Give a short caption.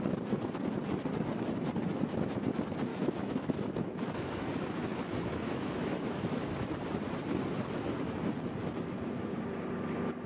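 Boat engine running under way, with wind rushing over the microphone.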